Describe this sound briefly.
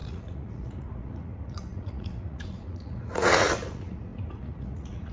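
Close-up mouth sounds of someone eating a peeled banana straight off a plate without hands: soft chewing and lip smacks.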